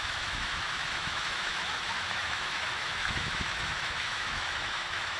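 Steady rush of wind and choppy lake water lapping around a floating RC floatplane, picked up by its onboard camera close to the water surface. No motor is running; the propeller stands still.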